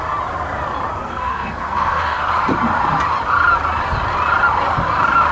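Sandhill cranes calling in a large flock: a dense, continuous chorus of many overlapping calls, with single calls standing out about once a second in the second half.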